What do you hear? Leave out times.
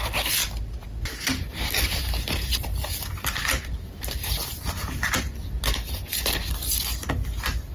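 Paper and cardboard being handled: a card box opened, a stack of Christmas cards and paper envelopes slid out, and cards set down on a cloth, with rustling, rubbing and light taps.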